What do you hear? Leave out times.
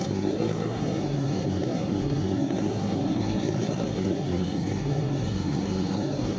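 Chainsaw running steadily at high revs, its pitch wavering slightly now and then.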